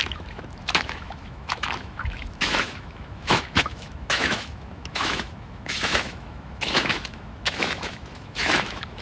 Sound effects > Human sounds and actions
Ice-Swamp Walk
Foley of footsteps through ice water/sludge. Could double up as swamp walking audio.
Feet, Foot, footsteps, Rain, sludge, snow, steps, swamp, walk, walking, Wet, winter